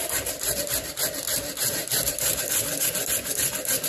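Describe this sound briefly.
Wood rasp scraping in rapid back-and-forth strokes along a wooden hatchet handle clamped in a vise, shaping it by hand.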